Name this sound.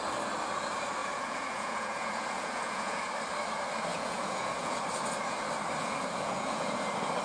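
freight train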